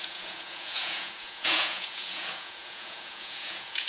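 Sewer inspection camera's push cable being fed down the line: a steady hiss with one sharp knock about one and a half seconds in.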